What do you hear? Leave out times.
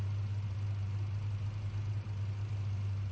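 Fuel-injected Chevrolet ZZ454 big-block V8 idling steadily on its first start-up after the build.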